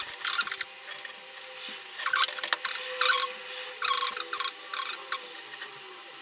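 Soldering iron and solder working a cable joint on a battery terminal: short scratchy, hissing bursts in several clusters, with a few small clicks.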